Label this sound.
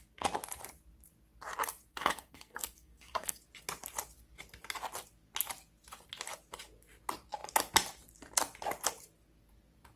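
slime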